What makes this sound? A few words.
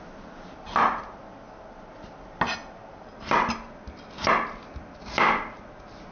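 knife chopping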